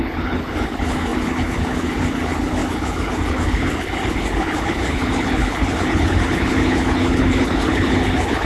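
A train's diesel engine running steadily with a low, even drone, slowly growing louder as it approaches.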